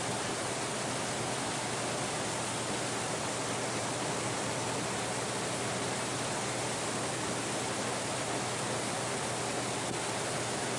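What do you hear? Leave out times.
Steady, even rushing noise of wind and water streaming past a moving glacier cruise boat.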